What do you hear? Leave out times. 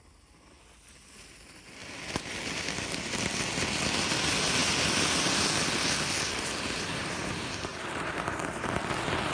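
An anar (flower-pot fountain firework) burning.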